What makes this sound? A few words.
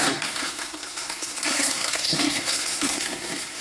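leaf rustle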